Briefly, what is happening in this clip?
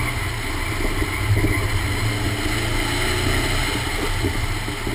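1986 Toyota Corolla GTS (AE86) with a 1.8-litre 7A-GE stroker four-cylinder engine running hard, revs rising and falling through an autocross run, over a steady hiss of wind and road noise.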